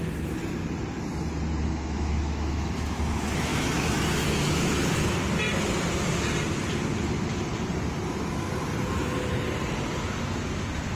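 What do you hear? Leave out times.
Heavy highway traffic passing close by: lorries and cars, a continuous mix of diesel engine rumble and tyre noise.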